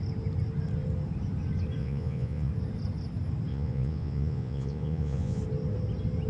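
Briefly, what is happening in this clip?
Steady outdoor ambience of insects trilling without a break, over a low rumble, with a few faint chirps.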